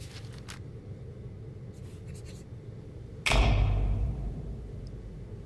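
A few short, light scratching strokes. About three and a half seconds in comes one sudden loud, deep boom that rings out and dies away over about a second.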